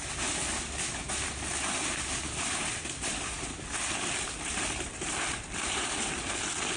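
Footsteps crunching through dry forest leaf litter, a crackly step every half second or so.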